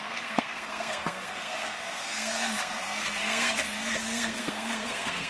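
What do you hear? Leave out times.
A car doing a burnout and drifting in circles: the engine is held at high revs with repeated brief dips while the tyres screech continuously.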